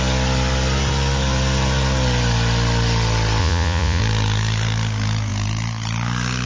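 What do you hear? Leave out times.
Honda Foreman ATV's single-cylinder four-stroke engine held at high revs as its tyres spin and plough through deep snow.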